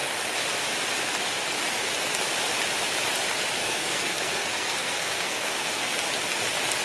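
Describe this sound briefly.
Light rain falling on the leaves of a deciduous woodland: a steady, even patter with a few single drop ticks standing out.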